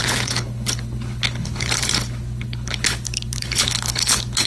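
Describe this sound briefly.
Toy trains and wagons handled and pushed about on carpet: irregular plastic clicks, knocks, scrapes and rustling over a steady low hum.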